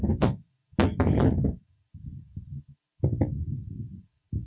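Microphone handling noise: a series of low thumps, knocks and rubbing as a microphone on a stand is moved and adjusted.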